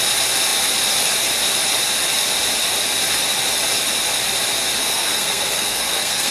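Vent fan of a Bosch over-the-range microwave running steadily: an even rushing noise with a faint high tone.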